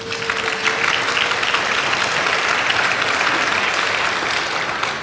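Audience applauding, building up in the first second and tapering off near the end.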